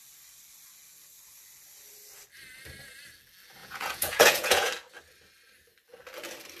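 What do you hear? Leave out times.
LEGO robot trash truck's grabber and track lift hauling a small plastic trash can up to its container: a faint wavering motor whine.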